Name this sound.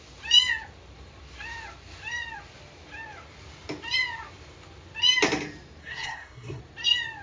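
cat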